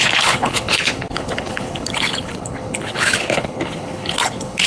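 Irregular crinkles, squelches and plastic clicks of foil ingredient pouches being squeezed out into a plastic tray while a self-heating hot pot is put together, with a sharper click near the end.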